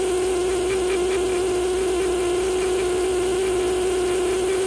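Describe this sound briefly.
Pneumatic air scribe buzzing steadily at one high pitch as its vibrating needle chips limestone matrix away from fossil fish teeth.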